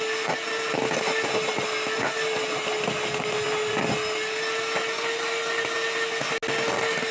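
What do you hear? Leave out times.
Electric hand mixer running at one steady pitch, its beaters whipping thick boiled icing (egg whites beaten with hot sugar syrup) in a stainless steel bowl. Irregular clicks and scrapes come from the beaters knocking the bowl's side.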